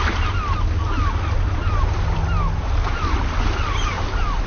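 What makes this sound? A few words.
soundtrack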